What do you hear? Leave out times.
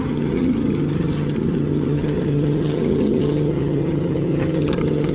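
Ski-Doo snowmobile with a three-cylinder four-stroke Rotax 900 ACE engine running at low speed as it is driven up onto a trailer.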